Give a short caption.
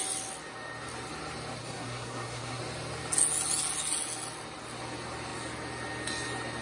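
Table saw running steadily while its blade cuts into a wooden corbel blank in repeated passes.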